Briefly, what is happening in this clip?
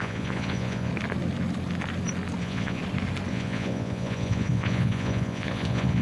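Bicycle rolling over a dirt track.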